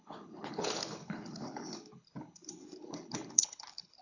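Plastic dinosaur and snake figures being handled and pressed together by hand: faint, irregular small clicks and rustles as the Titanoboa figure is worked around the Spinosaurus figure.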